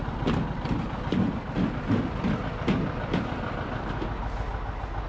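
Engine of the lifting machine idling steadily, with a string of sharp clicks and knocks from hands working on a yard-light fixture to fit a new photoelectric switch.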